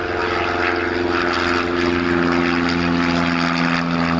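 Piper PA-28 single-engine propeller light aircraft flying overhead on its climb-out, a steady piston-engine and propeller drone that gets a little louder, its pitch sinking slightly as it passes.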